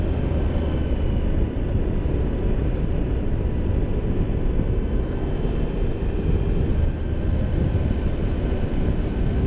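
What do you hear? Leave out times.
Motorcycle engine running at a steady road speed, heard from on board, with heavy wind rumble on the microphone. The engine pitch drifts gently up and down as the throttle changes.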